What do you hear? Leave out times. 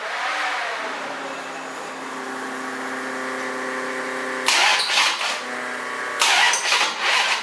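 Mopar 440 big-block V8 drag-race engine with a 600-lift roller cam and big-tube headers being started. The starter whines as it cranks.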